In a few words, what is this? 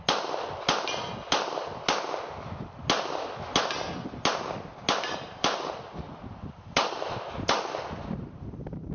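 pistol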